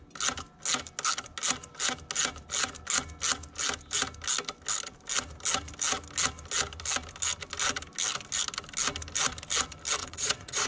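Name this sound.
ratchet wrench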